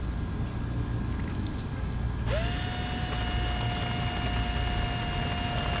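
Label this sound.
power drill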